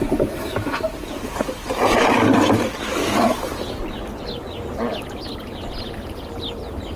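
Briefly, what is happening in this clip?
Kitchen knife cutting vegetables on a wooden cutting board.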